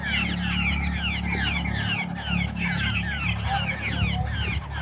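Babblers chattering: a continuous, overlapping run of short falling notes, several a second.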